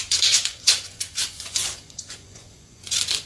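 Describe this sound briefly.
Tough outer leaves being snapped and torn off an old, hard artichoke by hand.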